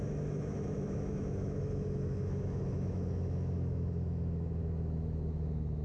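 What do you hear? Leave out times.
Pitts biplane's piston engine and propeller running steadily at high power, heard from a camera on the aircraft with wind rush.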